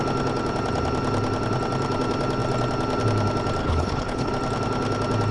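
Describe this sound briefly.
Computerised sewing machine running fast in free-motion embroidery, the needle going up and down in a rapid, even chatter with a steady high whine from the motor.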